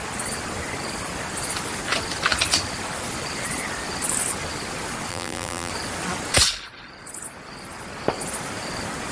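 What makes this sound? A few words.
air rifle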